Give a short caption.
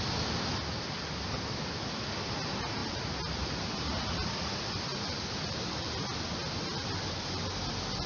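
Heavy rain falling steadily.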